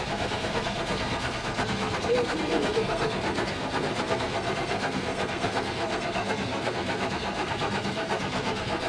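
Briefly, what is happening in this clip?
A 1986 Buick Grand National's freshly rebuilt 3.8-litre turbo V6 being cranked over by the starter with the fuel pump disconnected, so it turns without firing. This primes the oil pump and builds oil pressure in the new engine.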